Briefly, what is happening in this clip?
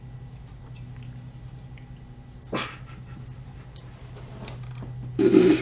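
A man tasting soured milk off a spoon from a metal pot.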